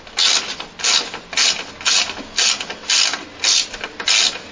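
Ratcheting box-end wrench turning a 10 mm bolt out, its pawl rasping on each back-stroke of the handle, about two strokes a second.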